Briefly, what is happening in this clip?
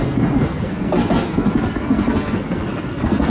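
E257 series electric express train pulling out of the station.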